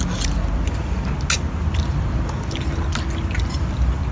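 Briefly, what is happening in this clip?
A toddler chewing a mouthful of spaghetti, faint wet mouth smacks and small clicks scattered through.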